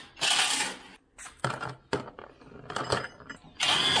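Hand tools clinking and scraping against metal on a car's underside, in short irregular knocks, with a few louder rustling scrapes about half a second in and near the end.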